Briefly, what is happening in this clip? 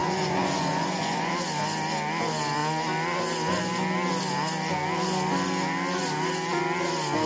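Backpack brush cutter's 42cc engine running steadily at high speed while its blade cuts thick grass. The pitch wavers up and down as the blade meets the grass.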